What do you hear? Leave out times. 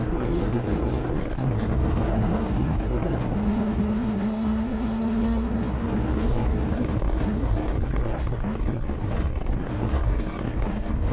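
Race car engine at high revs, recorded from an onboard camera.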